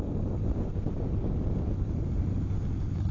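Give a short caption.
Harley-Davidson V-twin motorcycle engine running under way, heard from the rider's seat with wind and road noise.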